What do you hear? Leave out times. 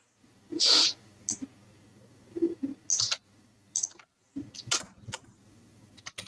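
Computer keyboard typing: irregular key clicks in short runs.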